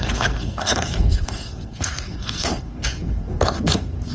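Magic: The Gathering cards being handled and laid down on a playmat: a few faint, sharp clicks and light rubs of card on card, the sharpest about two and a half seconds in.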